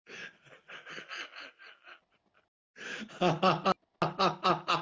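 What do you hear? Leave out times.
A woman laughing hard.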